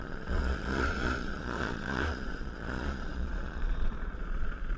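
Motor and propeller of a radio-controlled Edge profile aerobatic model airplane, heard from a camera on board: a steady high whine with wind buffeting the microphone.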